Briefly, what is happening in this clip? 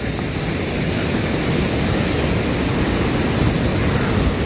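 Ocean surf breaking and washing up a sandy beach.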